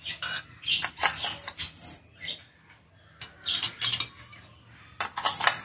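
Metal spoon scraping and clinking against a stainless steel bowl as white sugar is scooped up and tipped into a glass jar, in several short bursts of clinks and scrapes.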